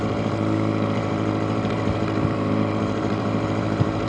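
Small Evinrude outboard motor running steadily at trolling speed, an even hum.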